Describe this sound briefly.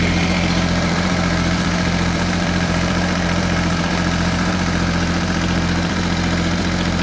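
Kubota diesel engine of a Cub Cadet 882 garden tractor idling steadily, with no change in speed.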